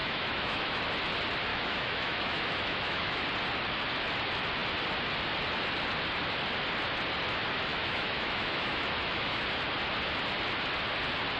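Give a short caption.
Loud, steady, static-like hiss picked up by the tiny microphone of a lighter spy camera riding on a flying toy helicopter. It drowns out everything else and does not change.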